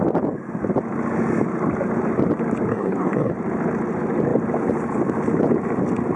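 Wind rushing over the microphone with water splashing against a moving boat, a steady rough noise.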